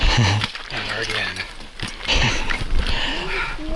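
Footsteps of a hunter in waders stepping out of shallow marsh water and through tall dry grass, with rustling and two heavy footfalls about two seconds apart.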